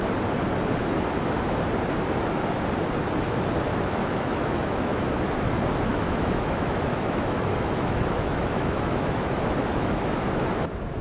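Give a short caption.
Steady rush of flowing mountain-river water, an even hiss with no other distinct sounds.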